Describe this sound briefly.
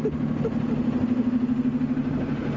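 City transit bus idling while stopped at a red light, a steady low engine drone that does not let up.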